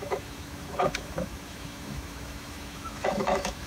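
Light plastic clicks and taps as the wing-mirror cap is handled and prised at: a couple about a second in, then a quick cluster near the end.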